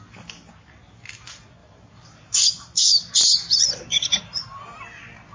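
Long-tailed macaques giving shrill, high-pitched squeals: three loud ones close together about halfway through, then several shorter ones.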